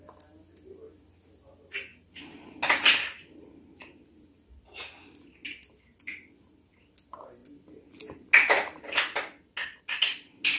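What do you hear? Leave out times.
Pomegranate seeds being picked out by hand and dropping into a plastic bowl: faint, scattered clicks and light taps.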